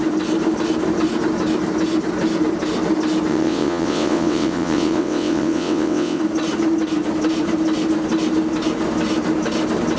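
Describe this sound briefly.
Oil-fired Shay geared steam locomotive under way, heard from inside the cab: a quick, even run of exhaust beats over a steady hum.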